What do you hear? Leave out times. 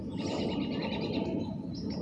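Several songbirds chirping and singing almost continuously, with quick repeated chirps and trills, over a steady low rumble.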